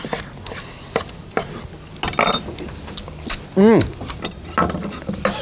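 Chef's knife chopping grilled chicken on a wooden cutting board: a scatter of sharp, irregular knocks of the blade on the board, a few close together about two seconds in.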